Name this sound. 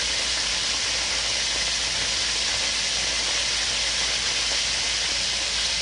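frying food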